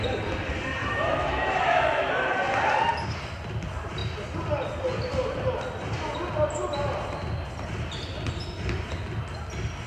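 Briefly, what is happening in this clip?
A basketball being dribbled and bounced on a hardwood court in a large indoor gym. Raised voices call out over it in several loud bursts.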